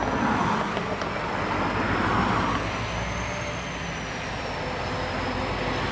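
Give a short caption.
Steady low engine rumble with vehicle noise swelling and fading several times.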